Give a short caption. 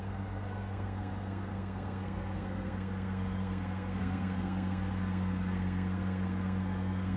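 Heavy diesel engines of a dump truck and a bulldozer running at steady high revs, a deep even drone.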